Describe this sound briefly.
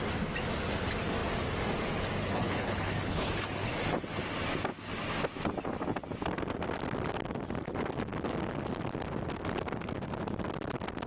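Steady engine hum and road noise inside a truck cab driving on beach sand.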